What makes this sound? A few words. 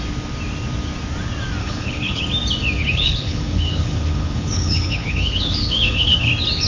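bird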